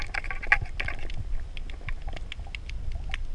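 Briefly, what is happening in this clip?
Underwater sound picked up by a diver's camera.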